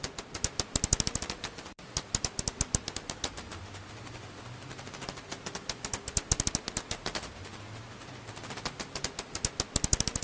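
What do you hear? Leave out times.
Black house bat (Alashanian pipistrelle, Hypsugo alaschanicus) echolocation calls made audible as rapid trains of dry clicks.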